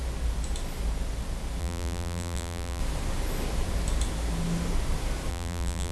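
Computer mouse clicking a few times, one click every second or two, over a steady low hum of background noise.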